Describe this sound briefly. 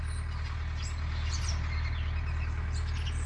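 A steady low rumble, with faint, scattered bird chirps over it.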